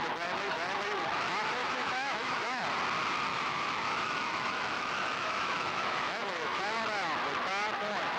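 Gymnasium crowd chatter and noise at a basketball game, with basketball shoes squeaking on the hardwood court: a run of squeaks about one and a half seconds in and another near the end.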